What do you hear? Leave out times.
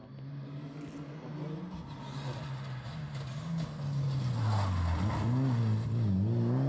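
Rally car engine heard on the stage, revving up and falling back again and again through gear changes, with sharp pops and cracks among the shifts.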